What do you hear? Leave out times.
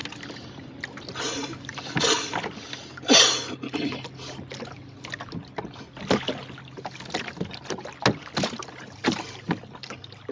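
Rowboat on open water: a steady run of irregular knocks and clicks.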